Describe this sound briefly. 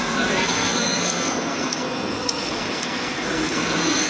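Freight train rolling slowly past on steel rails, its wheels giving a thin, high squeal that wavers up and down, with scattered sharp clicks over a steady rumble.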